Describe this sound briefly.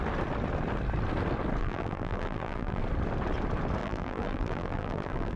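Wind rushing over the microphone of a moving vehicle, a steady, loud rumble with engine and road noise underneath.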